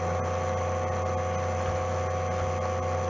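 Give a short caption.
Steady electrical hum with a few faint higher tones over a light hiss, unchanging throughout.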